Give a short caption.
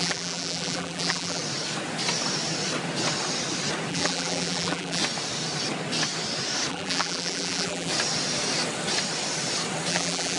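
Automatic file folder making machine running.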